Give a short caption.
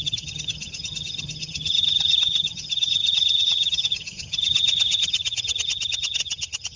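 Walang kecek, a green leaf-winged katydid, stridulating.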